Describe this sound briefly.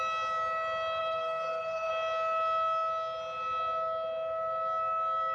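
Federal Signal 2001-DC rotating outdoor warning siren sounding a steady wail during a test.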